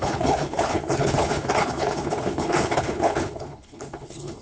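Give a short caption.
Wooden handle stirring thick ragi kali dough hard in a steel pot: a fast, continuous clatter of wood knocking and scraping against the pot.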